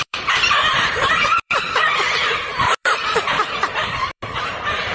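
People laughing and chuckling, with voices breaking off at a few abrupt cuts where the sound drops out for an instant.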